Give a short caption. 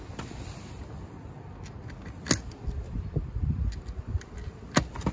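Hands working on the underside of a Honda Today scooter: soft knocks and handling noise.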